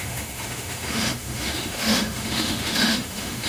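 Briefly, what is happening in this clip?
Drain-cleaning machine cable turning and scraping inside the drain pipe in irregular bursts as it is worked through a partly blocked laundry drain.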